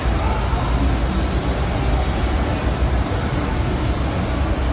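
A down escalator running: a steady low hum and rumble from its drive and moving steps, mixed with subway station background noise.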